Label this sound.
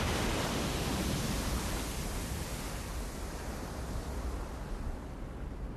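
wind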